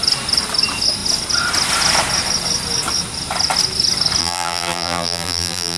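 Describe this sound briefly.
Insects chirring steadily in a fast, pulsing high buzz.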